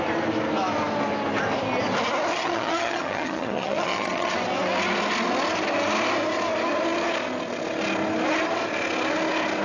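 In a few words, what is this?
race car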